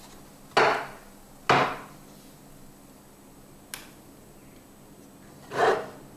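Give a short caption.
Knocks and clunks of a power inverter's finned metal case being handled and set down on a workbench, about eight in all.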